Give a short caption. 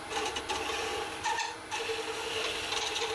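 A lathe runs with a steady hum while a hollowing tool cuts into the spinning cast Alumilite resin globe.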